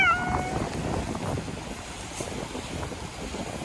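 A cat gives one short meow right at the start, rising then falling in pitch.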